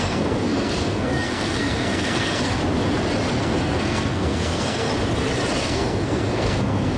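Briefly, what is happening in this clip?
Double-stack container train of well cars rolling past close by: a steady, loud rumble of steel wheels on rail with repeated clickety-clack from the wheels.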